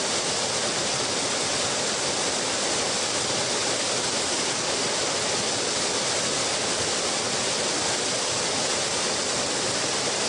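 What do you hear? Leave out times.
Small waterfall pouring over a rock ledge into a pool: a steady, even splashing rush of water.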